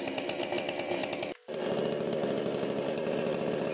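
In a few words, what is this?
chainsaw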